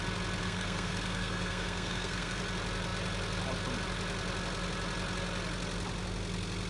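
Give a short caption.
Tow truck engine running steadily while its crane holds and lowers a car.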